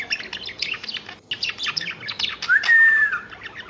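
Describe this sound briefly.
Pet budgerigars chirping and chattering in their cage.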